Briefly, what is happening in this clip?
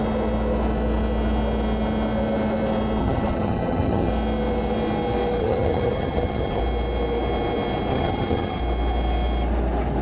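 BART train running at speed, heard from inside the car.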